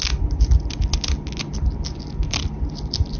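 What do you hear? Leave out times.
Siberian chipmunk crunching a dried kabocha pumpkin chip.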